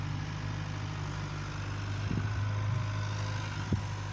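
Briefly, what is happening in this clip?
An engine running steadily at an even speed, a low hum throughout, with a few short knocks.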